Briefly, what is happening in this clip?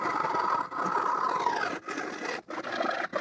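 A tool cutting away part of a plywood strip.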